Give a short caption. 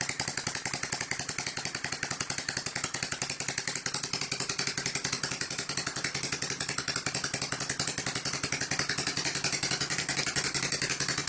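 Opened Copeland Compliant scroll compressor running with its shell removed, the scroll set and shaft giving a rapid, even mechanical clatter. The owner takes it to be running a bit dry.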